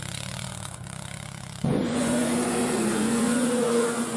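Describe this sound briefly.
A four-wheel ATV engine running and revving under load as it tows a rider on a sled across snow.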